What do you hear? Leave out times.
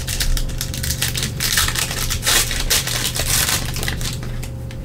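Foil trading-card pack being torn open and crinkled by hand.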